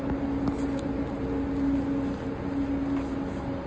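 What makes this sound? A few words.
machine hum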